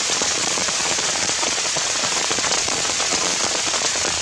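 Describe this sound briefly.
Rain falling steadily on leaves and ground, an even hiss with no let-up.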